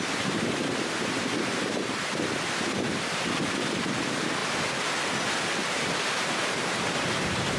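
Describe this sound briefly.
Water rushing over a low weir and rocks as a steady, unbroken wash of noise.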